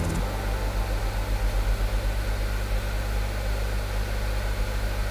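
A steady low electrical hum with a faint hiss: background room tone of the recording setup, with no other sound.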